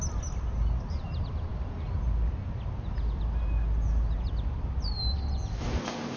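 Outdoor ambience: small birds chirping and tweeting over a steady low rumble. About five and a half seconds in it cuts to a faint steady hiss.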